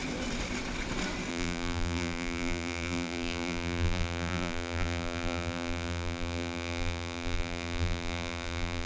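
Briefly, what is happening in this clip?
Airport terminal ambience: a steady hum from the building, a faint murmur of distant voices, and occasional low knocks.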